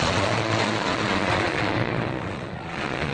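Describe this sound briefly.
Monster truck engine running loudly under power, a deep steady rumble.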